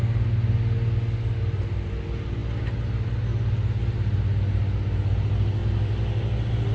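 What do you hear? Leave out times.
Diesel locomotive engines of an approaching freight train, heard from a distance as a steady low hum that swells and eases slowly.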